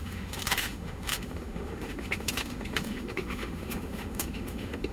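Chewing a mouthful of bánh mì: a couple of crunches of crusty baguette in the first second, then scattered small wet clicks of chewing.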